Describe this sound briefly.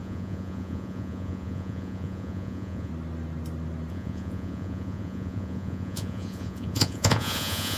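Steady low hum made of several steady low tones: workbench room tone.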